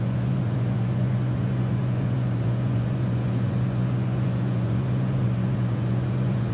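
Engine and propeller of a small propeller plane in flight, heard inside the cabin: a loud, steady low drone.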